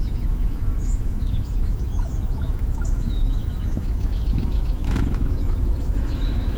Lachania, Griechenland - Lahania, Rhodos, lookout
On the lookout on the western side of the village overlooking Lahania Valley. Afternoon. There has been some rain earlier. Birds.Nuts falling down from an Eucalyptus tree. People coming home from work. Binaural recording. Artificial head microphone facing west.Recorded with a Sound Devices 702 field recorder and a modified Crown - SASS setup incorporating two Sennheiser mkh 20 microphones.
Περιφέρεια Νοτίου Αιγαίου, Αποκεντρωμένη Διοίκηση Αιγαίου, Ελλάς, 27 October 2021